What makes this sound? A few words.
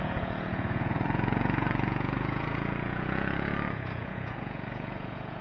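motorcycle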